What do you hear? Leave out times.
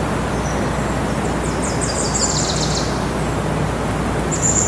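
Birds calling on a hillside.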